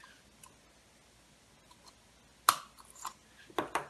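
Small metal clicks from two screwdrivers prising the needle off a Smiths speedometer's drive shaft: one sharp click a little past halfway, then three lighter clicks near the end.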